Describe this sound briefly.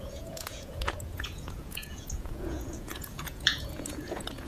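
A person chewing khichdi with many small wet mouth clicks, while her fingers mix and scoop the soft rice and lentils on a steel plate.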